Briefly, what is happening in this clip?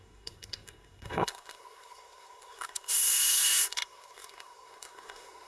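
Heat gun blowing in two short blasts, a loud hiss of air with a thin whistle, shrinking heat-shrink tubing over wire connectors.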